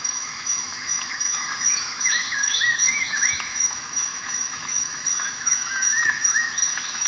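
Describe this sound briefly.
Nature ambience: a continuous high-pitched insect trill, like a cricket.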